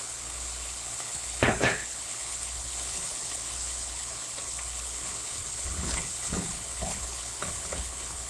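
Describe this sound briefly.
Beef, vegetables and soybean and chili pastes stir-frying: a faint steady sizzle.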